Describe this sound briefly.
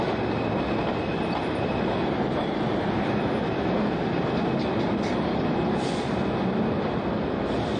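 Subway train moving on the elevated station tracks: a loud, steady rumble of steel wheels on rail with thin, high wheel squeals at times.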